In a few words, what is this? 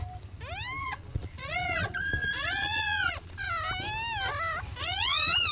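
puppy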